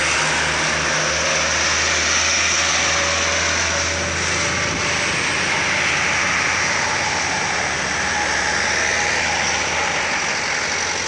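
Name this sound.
truck engine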